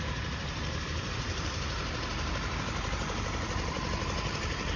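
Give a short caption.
Tractor engines running at low speed as tractors drive slowly past one after another.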